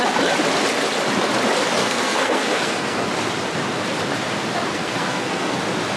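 Steady rush of shallow stream water flowing over rocks and boulders.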